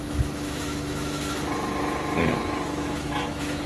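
Electric desk fans running with a steady motor hum, powered from a motorcycle battery through an inverter.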